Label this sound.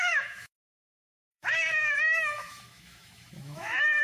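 cat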